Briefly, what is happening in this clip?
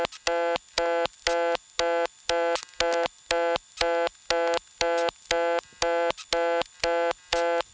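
Reorder (fast busy) tone on an analog telephone line.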